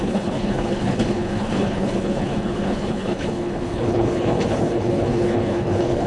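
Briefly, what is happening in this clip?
Glacier Express electric metre-gauge train running along the track, heard on board: a steady rumble with a constant hum and a few faint clicks from the rails.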